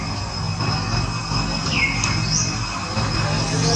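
Outdoor ambience: a steady high insect drone, with a few short, high, curved chirping calls at the start, about two seconds in and near the end, over a low steady hum.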